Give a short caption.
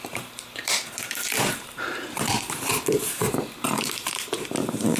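A metal key slitting the clear packing tape on a cardboard box, with the tape tearing and the cardboard crinkling and scraping in short irregular bursts.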